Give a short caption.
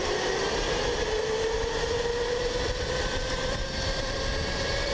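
Electric go-kart motor whining under hard driving, its pitch climbing as the kart accelerates and dropping sharply when it slows for corners, over a steady rush of tyre and running noise.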